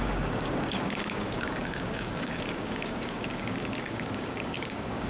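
Tea pouring from a glass teapot into a ceramic cup: a faint trickle with many small scattered splashes and ticks.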